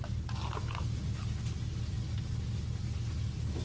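Foil seal being peeled off a Pringles can: a few short crinkles and tears in the first second, then a steady low hum.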